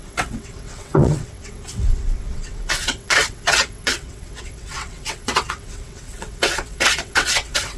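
A single knock about half a second in, then a run of short crisp slaps and flicks as a tarot deck is handled and shuffled by hand on a table.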